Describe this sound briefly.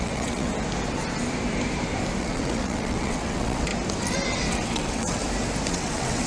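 Outdoor street ambience: a steady noise of traffic and open air.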